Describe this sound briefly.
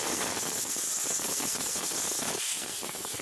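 Handheld angle grinder grinding the steel of a railway-rail anvil, a harsh, awful grinding noise over a steady whine, broken by several brief gaps.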